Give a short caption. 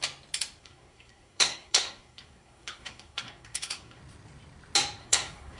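Ratcheting click-type torque wrench tightening the main bearing cap bolts on a Chevy 350 small-block, with sharp ratchet clicks in pairs and short runs between pauses.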